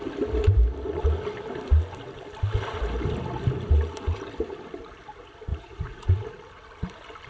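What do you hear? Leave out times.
Pool water heard through an action camera's underwater housing: muffled churning and bubbling as swimmers dive and kick close by, with irregular low thuds throughout.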